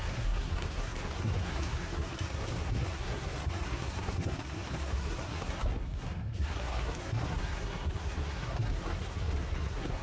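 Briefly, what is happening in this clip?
Heavy rain drumming on a car's roof and windshield, heard from inside the cabin, over a low, unsteady rumble from the car driving on the wet road.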